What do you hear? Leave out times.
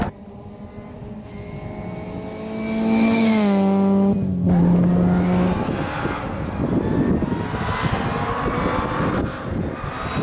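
A rally car's engine revving hard as the car comes through the stage.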